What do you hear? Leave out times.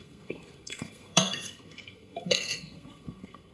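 Metal spoon and fork scraping and clinking against plates of food: a few faint, scattered scrapes and clicks.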